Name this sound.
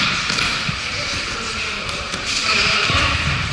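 body fall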